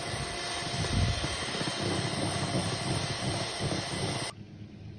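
Electric hand mixer running at speed, its beaters whipping thick sponge-cake batter in a stainless steel bowl. The sound cuts off suddenly about four and a half seconds in.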